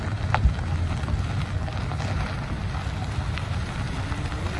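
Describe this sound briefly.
A slow line of cars rolling past on a gravel lane, under a steady low wind rumble on the microphone.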